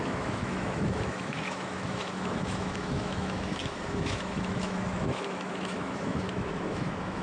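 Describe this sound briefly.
Wind buffeting the microphone in uneven gusts, over a steady low hum.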